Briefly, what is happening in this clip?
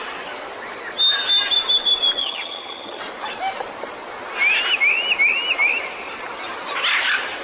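Several wild birds chirping and calling over the steady rush of a small stream running over rocks.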